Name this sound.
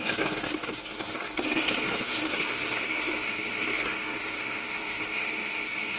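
food processor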